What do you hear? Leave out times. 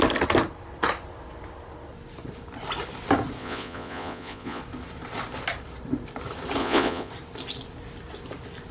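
Things being handled and packed on a desk: scattered knocks, clicks and rustling.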